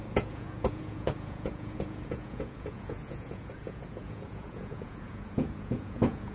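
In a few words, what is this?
ball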